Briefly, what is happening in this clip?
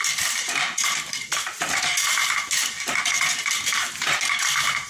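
Wooden foot-treadle floor loom clattering and knocking as it is worked by hand: wooden heddle shafts, spool pulleys and beater knocking together in a rapid, continuous rattle while weaving.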